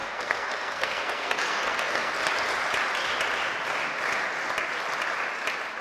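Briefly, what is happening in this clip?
Audience applauding a performer's entrance.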